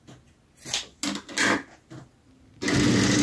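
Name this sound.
sewing machine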